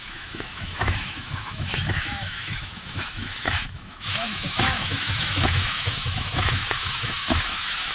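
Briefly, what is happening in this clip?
Backpack sprayer's wand nozzle hissing as it sprays pesticide mist over coffee bushes.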